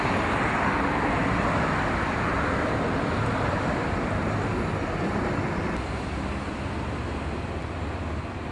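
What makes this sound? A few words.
road traffic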